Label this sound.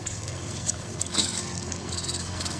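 vehicle engine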